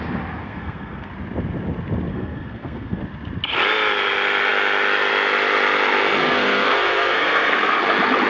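Flex FX2271 24-volt brushless cordless reciprocating saw running partly under water, throwing up spray. Its motor starts suddenly about three and a half seconds in, dips and settles in pitch, runs steadily, and cuts out near the end, which the owner puts down to the water's resistance against the mechanism.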